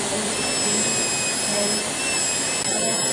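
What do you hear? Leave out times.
High-speed air-turbine dental handpiece running continuously with water spray, a high whine over a steady hiss. The whine dips in pitch several times as the bur bears on the abutment tooth under cutting load.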